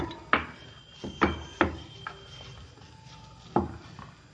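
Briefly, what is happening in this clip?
Metal spoon knocking and scraping against a nonstick frying pan while breaking up a mound of thick cooked chana dal paste: a string of soft, irregular knocks and scrapes.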